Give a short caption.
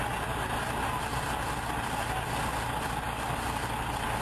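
Heavy diesel engines of a dump truck and an asphalt paver running steadily at close range while the raised dump box unloads into the paver, with a steady mid-pitched whine over the low engine drone.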